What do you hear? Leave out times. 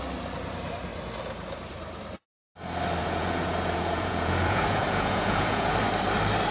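Massey Ferguson 260 tractor's diesel engine running hard under load, its level swelling and easing repeatedly as it strains to pull a loaded trailer while its rear wheels are dug into soft soil.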